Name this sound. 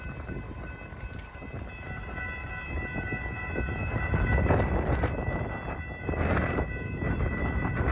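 crossing bell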